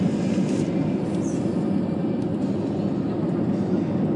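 Steady cabin noise inside an Airbus A320-family airliner in flight: its jet engines and the airflow give a loud, even, low rumble.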